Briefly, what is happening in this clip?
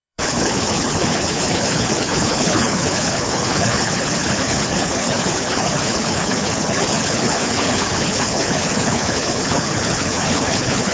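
Flash-flood torrent rushing through a wadi.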